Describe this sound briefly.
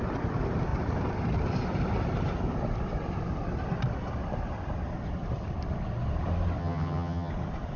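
Car road noise heard from inside a moving car: a steady low rumble of tyres and engine.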